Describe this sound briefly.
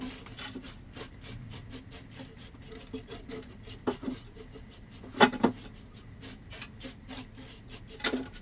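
Objects handled on a wooden workbench: a quick run of light clicks and rubbing, broken by sharper knocks.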